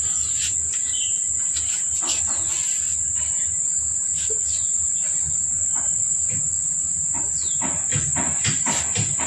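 Insects droning in a steady high-pitched shrill, with a few short falling chirps and small clicks over it, and a cluster of clicks and rustles near the end.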